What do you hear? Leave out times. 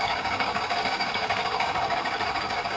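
Märklin 16051 compound twin-cylinder horizontal stationary steam engine running steadily on live steam, its moving parts making a fast, even mechanical clatter that holds constant.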